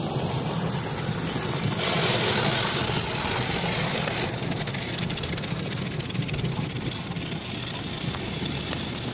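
Steady rushing wind noise on the microphone, brighter and hissier for a couple of seconds about one and a half seconds in.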